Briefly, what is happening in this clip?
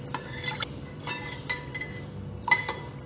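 Metal spoon stirring liquid in a glass bowl, clinking and scraping against the glass in irregular strokes as sugar is dissolved into the juice.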